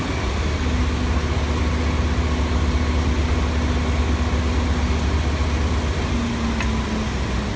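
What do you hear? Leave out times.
Mack MR garbage truck's diesel engine idling behind a McNeilus rear-loader packer.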